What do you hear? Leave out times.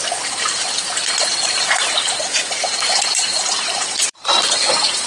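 Handling noises: a canvas bag rustling and things knocking on a bamboo floor as the bag is unpacked.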